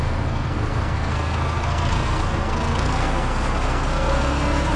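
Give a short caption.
Universal U650 tractor's four-cylinder diesel engine running steadily under load while pulling a row-crop cultivator through a maize field, heard from inside the cab. Its pitch shifts slightly now and then.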